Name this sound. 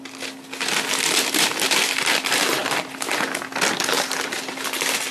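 bag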